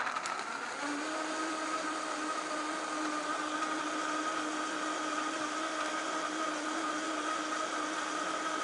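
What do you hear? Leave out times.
Vitamix A3500 blender running on its top speed, blending frozen pineapple with coconut milk and pineapple juice.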